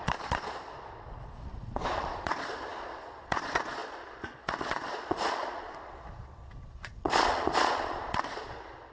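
Glock 34 9mm pistol shots, several fired in quick pairs about a quarter second apart, with pauses of one to three seconds between strings. A rushing noise rises and falls between some of the strings.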